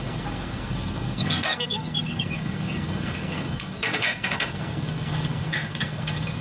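Coiled copper tubing being handled and a small tube cutter fitted onto it: sharp metallic clicks and knocks, with a few short squeaks about one and a half seconds in. A steady low hum underlies it.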